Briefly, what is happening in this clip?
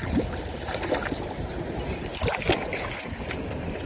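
Water sloshing and light splashing with a low wind rumble on the microphone, and a few small scattered clicks.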